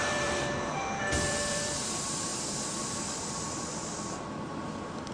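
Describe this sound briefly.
Tokyo Metro Marunouchi Line train at its door close and departure.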